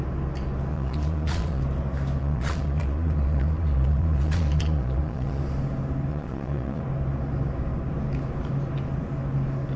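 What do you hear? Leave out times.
A steady low hum with a few light clicks and taps scattered through it, from hands handling the snowmobile's handlebar brake lever and reservoir.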